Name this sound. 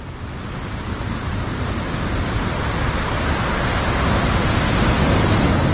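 noise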